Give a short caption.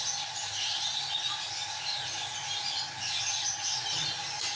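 Paratha dough sizzling and crackling on a hot iron tawa.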